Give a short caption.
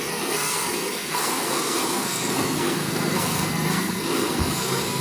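Pressure washer running, its high-pressure water jet hissing steadily against a mud-caked tractor's wheels and body.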